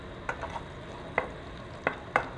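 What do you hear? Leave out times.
Metal ladle stirring chopped aromatics in a metal pot, with irregular clinks and scrapes against the pan over a light sizzle of frying oil.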